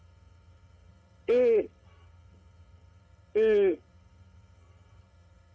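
Steady low electrical mains hum on the interview audio line, broken twice by a brief voiced hesitation sound ("euh") from the male speaker, about one and a half seconds in and again near the middle.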